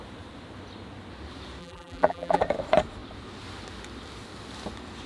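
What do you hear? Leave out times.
Stainless steel camping mugs clinking against each other and set down on a wooden table.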